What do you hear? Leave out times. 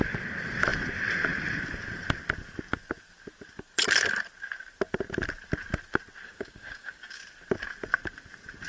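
Mountain bike riding fast down a dirt forest trail, heard from a helmet camera: constant clattering and knocking of the bike and camera over bumps and roots, with tyre and wind rumble.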